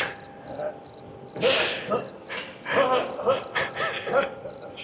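Cricket chirping: short, high chirps repeating evenly about three times a second throughout. A man's laughter sounds over it in the middle.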